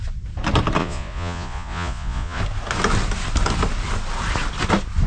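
Rustling and clattering of things being handled and moved, with a few sharp clicks and knocks.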